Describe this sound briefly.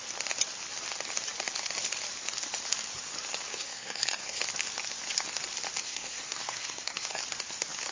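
Rain falling steadily, with a dense patter of small irregular drop ticks on a nearby surface.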